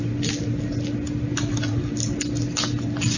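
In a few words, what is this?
foil wrapper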